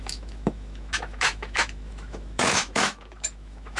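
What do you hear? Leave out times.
WE SMG-8 gas blowback airsoft submachine gun firing, its bolt cycling with each shot: short bursts and many single sharp shots.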